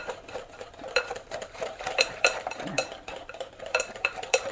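Hand whisk beating cake batter in a glass bowl, the whisk clinking against the glass in an uneven rhythm of about two to three strokes a second.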